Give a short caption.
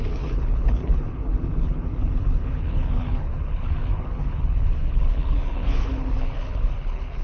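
Steady low rumble of engine and road noise inside a moving car, picked up by its dashcam.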